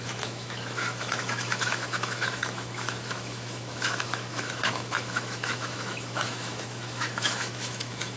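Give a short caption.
Hard plastic phone case parts, a Ballistic SG MAXX shell and holster clip, handled by hand.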